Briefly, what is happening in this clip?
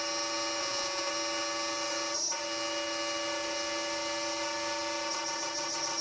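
CNC milling machine cutting 6061 aluminium with an end mill under flood coolant, its brushless DC spindle motor and cutter giving a steady whine of several tones at once.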